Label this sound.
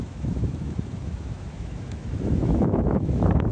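wind noise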